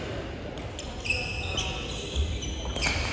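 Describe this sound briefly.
Badminton rally on a wooden court in a large hall.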